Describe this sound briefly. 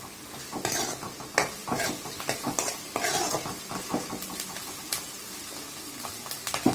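A steel ladle scraping and clinking against a metal kadai as chopped shallots and dried red chillies are stirred, frying in oil with a soft, steady sizzle.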